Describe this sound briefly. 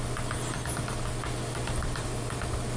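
Computer keyboard typing: several short runs of quick keystrokes with pauses between them, over a faint steady low hum.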